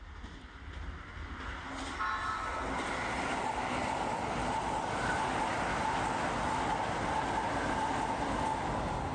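Keisei 3000-series electric train sounding a short horn blast about one and a half seconds in, then passing through the station at speed. The wheels and motors rush past with a steady tone and fade slightly near the end.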